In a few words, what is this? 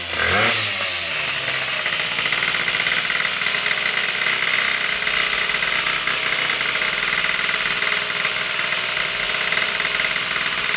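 scooter engine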